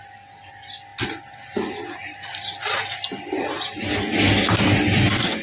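Metal slotted spoon stirring hot milk in an aluminium pot, the milk swishing and the spoon scraping and clinking against the pot, while cornflour is mixed in to thicken it. A single knock about half a second in; the stirring starts about one and a half seconds in and is loudest near the middle.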